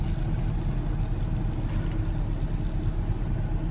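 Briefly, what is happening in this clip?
Steady low rumble of background noise with a low hum underneath, even throughout, with no distinct handling sounds standing out.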